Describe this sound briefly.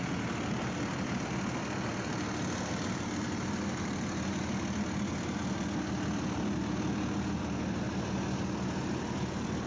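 Large fire trucks' diesel engines idling in a steady low hum, with city street traffic noise around them.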